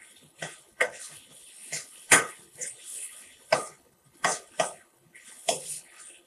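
A metal spoon scraping and knocking against a metal karahi as tomatoes are stirred into a frying masala: about a dozen irregular strokes, the loudest a little under two and a half seconds in, over a faint sizzle.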